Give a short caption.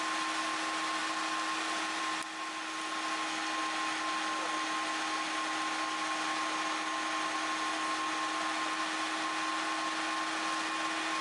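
Steady cabin noise of a truck driving on a wet, slushy road.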